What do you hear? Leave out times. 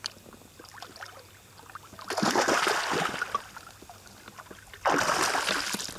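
Hooked black bass thrashing and splashing at the water's surface while being played on the line.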